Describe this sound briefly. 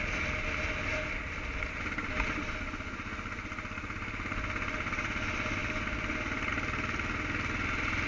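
Yamaha XTZ 600 Ténéré's single-cylinder four-stroke engine running steadily under way, mixed with wind rushing over a helmet-mounted camera.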